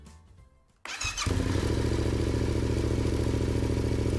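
Yamaha MT-07's 689 cc parallel-twin engine cranked on the electric starter about a second in; it catches at once and settles into a steady idle. It breathes through a cheap universal slip-on silencer with its baffle in, pushed on with play and held only by springs, a joint that leaks a little.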